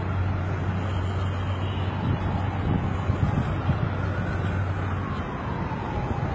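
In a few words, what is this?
siren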